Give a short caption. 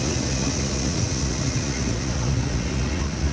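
Double-stack container train rolling past close by: a steady, loud rumble of wheels and well cars on the rail, with a continuous high-pitched wheel squeal over it.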